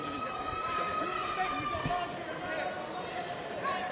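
Shouts and voices from ringside spectators and corners during a boxing round, with long held calls carrying over the hall. A single thud comes about halfway through.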